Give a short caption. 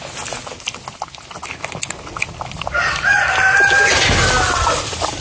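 Dry straw crackling and rustling as piglets root and step close by.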